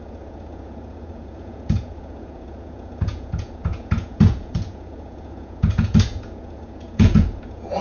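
Typing on a computer keyboard: irregular clusters of sharp key clicks with short pauses between.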